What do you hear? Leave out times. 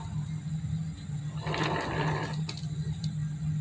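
A steady low background hum under light handling noise as craft decorations are moved about.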